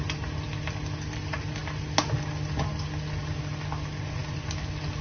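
Eggs frying in a pan, a gentle sizzle with scattered small pops and one sharper pop a little past two seconds in, over a steady low hum.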